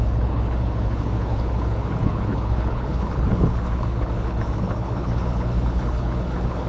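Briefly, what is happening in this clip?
Semi-truck diesel engine running steadily as the tractor-trailer creeps through a slow U-turn, heard from inside the cab.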